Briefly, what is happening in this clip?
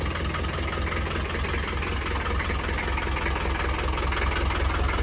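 1988 Land Rover 110's engine idling steadily just after starting up.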